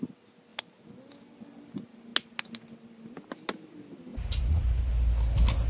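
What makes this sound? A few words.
wood pieces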